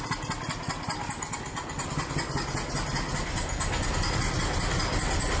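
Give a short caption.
BMW M52TU inline-six running with the spark plug blown out of cylinder two: a rapid, even pulsing, with popping that might be backfires.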